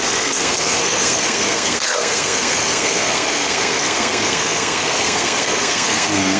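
Steady rain falling, with a short knock about one and a half seconds in.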